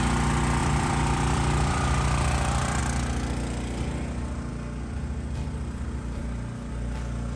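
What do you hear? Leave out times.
An engine running steadily.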